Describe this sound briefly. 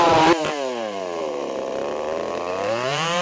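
Pipe-ported Stihl 026 two-stroke chainsaw running flat out while bucking a log of dry oak.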